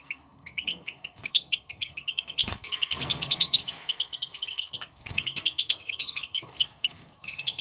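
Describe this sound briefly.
European goldfinches twittering: fast runs of high chirps, nearly continuous with brief pauses. This is the wild goldfinch contact call, which birds use to call to one another.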